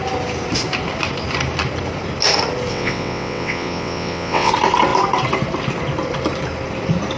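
Small handling sounds at a table as a plastic drinks bottle is picked up and held: a single sharp knock about two seconds in, a short run of crackling clicks around five seconds, and another click near the end.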